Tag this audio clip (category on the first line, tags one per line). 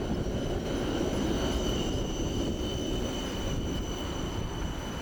Sound effects > Vehicles
rail
tram
vehicle